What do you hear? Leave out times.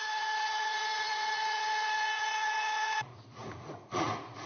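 Makita compact trim router running at full speed with a steady high whine as its bit routs a mortise in pine, dropping to a lower, quieter hum for a moment before cutting again at a different pitch.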